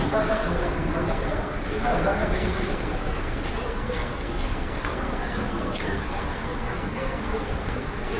臺北市立聯合醫院仁愛院區, Da’an Dist., Taipei City - In hospital
In hospital, Front payment counter
Taipei City, Taiwan